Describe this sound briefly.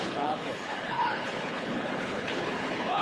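Indistinct chatter and shouts from spectators at an ice hockey rink, with scattered sharp thuds and bangs of the puck, sticks and players hitting the boards and glass.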